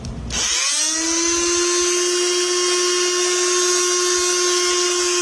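Electric power sander switched on about half a second in, winding up quickly and then running at a steady high whine.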